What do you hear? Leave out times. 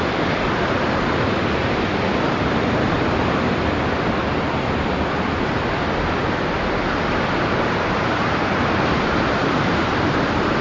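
Steady wash of ocean surf, mixed with wind.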